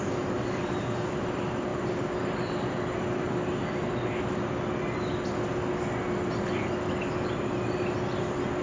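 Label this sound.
insects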